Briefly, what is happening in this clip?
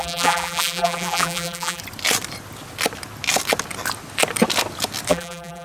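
Hands swishing cut cactus strips around in a stainless steel bowl of water: irregular sloshes, splashes and drips.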